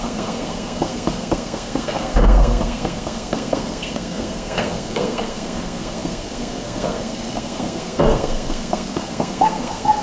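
Pencil scratching on paper in short, light strokes as small pine trees are drawn, with a dull thump about two seconds in and another near the end.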